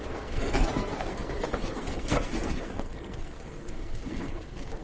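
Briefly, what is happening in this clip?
Bicycle rolling over cobblestones: a dense, continuous rattle of the tyres and frame jolting over the stones.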